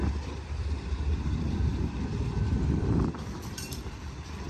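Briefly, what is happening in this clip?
Double-stack intermodal freight train rolling past: a steady low rumble of wheels on rail with a few sharp clanks.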